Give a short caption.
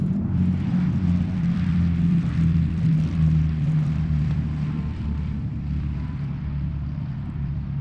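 De Havilland Mosquito's twin Rolls-Royce Merlin V12 engines at takeoff power as the aircraft accelerates down the runway.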